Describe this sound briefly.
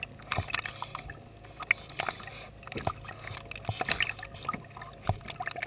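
Water gurgling and sloshing around an underwater camera on a plastic kayak hull, with many scattered clicks and knocks and a steady low hum.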